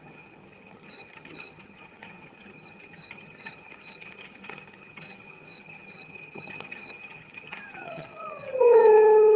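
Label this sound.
howl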